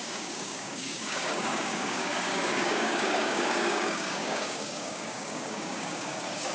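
Narrow water jet from a hose nozzle spraying into a black plastic preformed pond liner, a steady splashing hiss as it hits the pooled water and the liner's wall.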